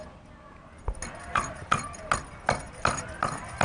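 Stone pestle pounding Indian jujubes in a stone mortar, crushing the fruit. After a quiet first second the knocks start and come evenly, about two and a half a second, each sharp with a short ring.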